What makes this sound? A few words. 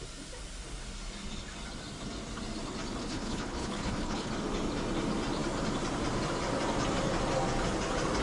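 miniature train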